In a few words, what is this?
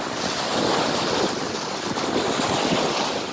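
waves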